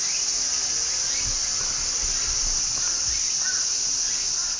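Chorus of late-summer cicadas, tsukutsukuboshi among them, a steady high-pitched hiss. A few low thumps come near the middle.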